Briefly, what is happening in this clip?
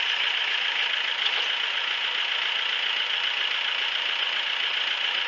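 Farm tractor engine running steadily while working a front-end loader that lifts a chained log, with a couple of faint clunks.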